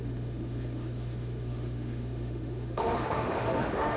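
Low, steady electrical hum from an old recording under faint background noise. About three seconds in, the background noise steps up and becomes brighter, with a faint click or two.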